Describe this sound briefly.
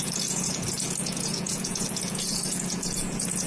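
Desi ghee heating in a steel pressure cooker, crackling and spitting in fine, irregular ticks over a steady low hum.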